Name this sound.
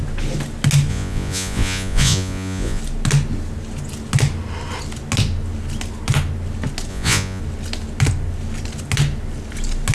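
clicks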